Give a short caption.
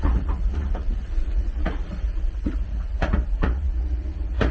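Irregular wooden knocks and creaks inside the partly wooden 1928 Dehani Type 50 railcar, about a dozen of them, over a steady low rumble.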